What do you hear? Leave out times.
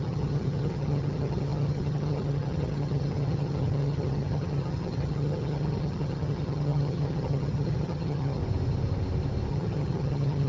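Inside a 2009 NABI 40-SFW transit bus: its Caterpillar C13 diesel engine running steadily, with the engine cooling fans on, as a constant low rumble with a faint steady whine above it.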